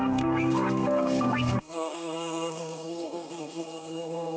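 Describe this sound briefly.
Honeybee buzzing.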